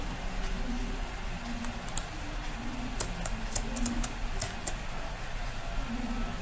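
A quick run of about eight sharp clicks from computer mouse and keyboard use, bunched between about one and a half and four and a half seconds in, over a steady low hum.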